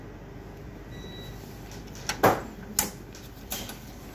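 A few sharp clicks and knocks from hands handling the opened laser printer's metal frame and circuit board, the loudest about two and a half seconds in, with two lighter ones near three and nearly four seconds, over a low steady background noise.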